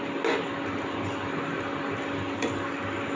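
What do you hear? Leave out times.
Curry cooking in a non-stick kadai on a gas stove: a steady hiss with a faint hum underneath.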